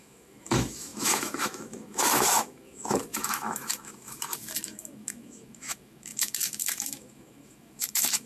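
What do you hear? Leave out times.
Watch packaging being handled: a cardboard box and cellophane-wrapped warranty card and papers.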